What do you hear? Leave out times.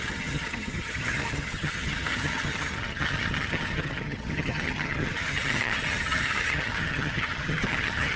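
Wind noise fluttering on the microphone over the steady rolling of a Specialized Epic mountain bike's tyres on a dry dirt singletrack.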